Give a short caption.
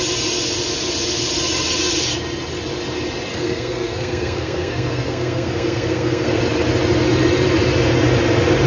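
Belt grinder with a 120-grit belt running over a contact wheel, with a steel spear socket pressed against it in two grinding passes: a loud, high hiss of steel on abrasive.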